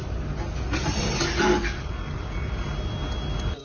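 Steady low rumble of background noise, with a hiss swelling about a second in; it cuts off abruptly near the end.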